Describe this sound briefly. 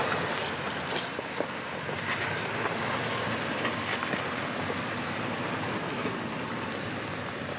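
Toyota 4Runner driving slowly along a rough dirt and rock trail: engine running low with tyre and trail noise, and a few sharp clicks as stones or debris are hit.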